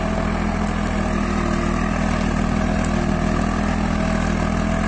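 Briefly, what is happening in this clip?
Deutz-Fahr Agrolux 70 tractor's diesel engine running steadily under load while pulling a three-bottom mouldboard plough through the soil.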